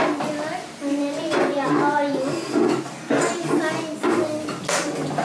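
A child speaking, with a few sharp knocks in among the words.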